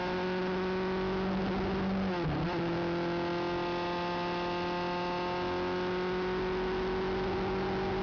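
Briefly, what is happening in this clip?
V-twin motorcycle engine heard from on board at road speed, over steady wind rush. It holds steady cruising revs with a few short dips in engine speed.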